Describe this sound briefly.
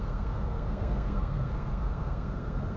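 A car driven at speed, heard from inside the cabin: a steady, loud rumble of engine and road noise.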